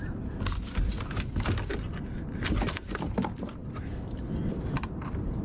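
Knocks and clicks of a freshly landed snapper flapping on a plastic kayak deck, with the metal of the popper lure's treble hooks rattling, over a low wind rumble on the microphone.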